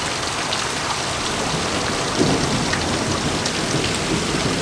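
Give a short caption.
Heavy rain pouring steadily in a summer thunderstorm.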